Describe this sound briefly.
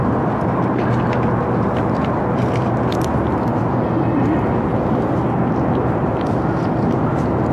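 Feral pigeon cooing repeatedly.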